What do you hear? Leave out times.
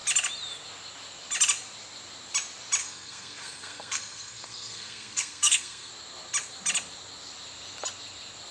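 Pale-billed woodpecker calling.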